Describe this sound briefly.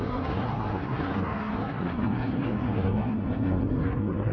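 Loud engine noise of a low-flying aircraft passing overhead. Its sound sweeps down and back up as it passes.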